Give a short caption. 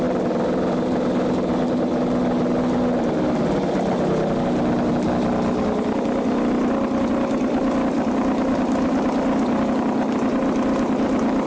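1965 Evinrude Fisherman 6 hp two-stroke outboard motor running steadily on a test stand, its propeller churning a tub of water.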